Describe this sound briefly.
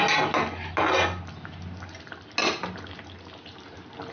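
Metal ladle scraping and knocking against a kadai as thick chicken curry is stirred, in quick irregular strokes.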